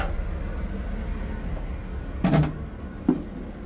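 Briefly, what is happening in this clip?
Low steady rumble of idling diesel locomotives.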